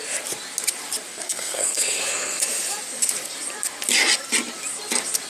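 Light rustling and scattered small clicks of body movement and handling noise, with one short breathy noise about three and a half seconds in.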